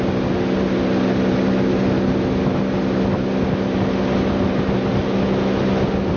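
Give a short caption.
Motorboat engine running steadily at speed, with the rush of water and wind over the hull.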